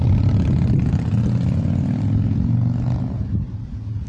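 Steady drone of a passing engine, fading out near the end.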